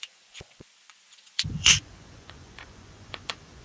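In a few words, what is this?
handling noise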